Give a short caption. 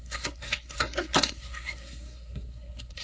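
Tarot deck being shuffled by hand.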